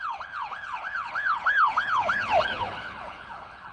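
Police car siren in the fast yelp mode: rapid wailing sweeps, about four a second, fading out toward the end.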